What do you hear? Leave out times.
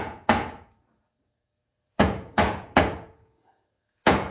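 Hammer taps on the Briggs & Stratton V-Twin's aluminum crankcase cover, seating it on the engine.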